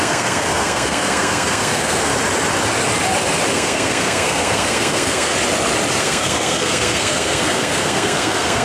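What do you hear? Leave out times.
Rocky stream rushing in a small cascade of white water over boulders right beside the microphone, a steady, even rush with no breaks.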